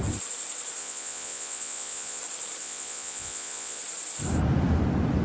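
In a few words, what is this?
cricket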